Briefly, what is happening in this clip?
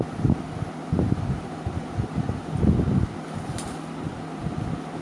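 Uneven low rubbing and knocking from a hand and pencil moving over a sketchbook page close to the microphone, muffled like handling noise on the mic.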